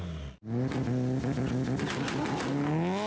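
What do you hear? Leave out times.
Drag cars launching and accelerating hard down the strip: high-revving engines climbing in pitch and dropping back at each gear change, with tire squeal. In the last part two engines run together, their pitches crossing.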